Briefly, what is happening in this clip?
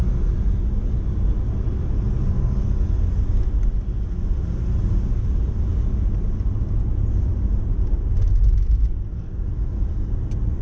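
Steady low rumble of road and engine noise inside a moving Mercedes-Benz car's cabin.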